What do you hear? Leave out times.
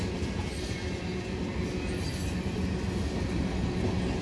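Norfolk Southern local freight train rolling by, a steady rumble with its wheels clacking over the rail joints.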